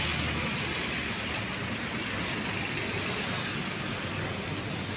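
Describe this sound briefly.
City street traffic: a steady rush of cars and motorcycles passing on the boulevard.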